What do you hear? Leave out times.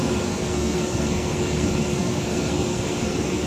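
Steady ambient hum and hiss with a constant low tone and a fainter higher one, unchanging throughout with no distinct events.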